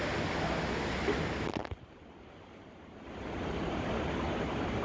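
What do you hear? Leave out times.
Underground cave waterfall pouring into a pool, a loud steady rush of water.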